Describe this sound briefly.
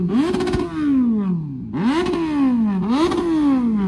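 Green Kawasaki naked motorcycle's engine being blipped repeatedly while it stands still.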